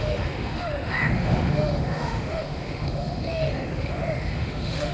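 A bird calling over and over outdoors, short curved notes about one to two a second, over a low steady background hum.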